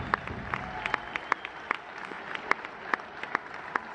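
Crowd applauding in a large hall. Individual hand claps stand out at several a second and thin out a little after about a second.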